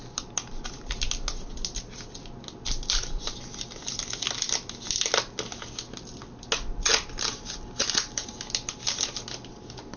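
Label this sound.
foil wrapper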